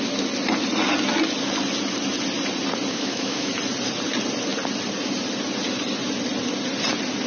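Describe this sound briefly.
Idli cubes deep-frying in hot oil: a steady sizzle, with a few short light clicks of the metal skimmer against the pan.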